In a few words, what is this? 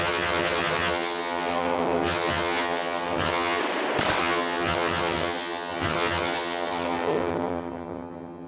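shotgun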